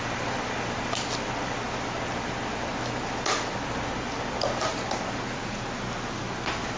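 Dough scraper cutting through dough and knocking on a stainless steel work table: a handful of short, sharp clicks, the loudest about halfway through, over a steady background hum.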